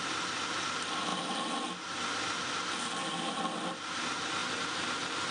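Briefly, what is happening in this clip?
Belt grinder running as a cast iron pipe tee is held against its flat platen, grinding down the casting's raised parting line.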